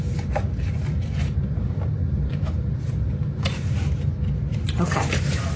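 A paper greeting card being handled: a few brief, scattered rustles and crackles of the card stock, over a steady low hum.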